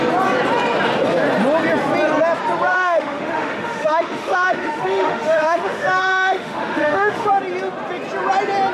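Crowd of spectators and coaches talking and calling out in a gymnasium, many voices overlapping. One voice holds a high call briefly, about six seconds in.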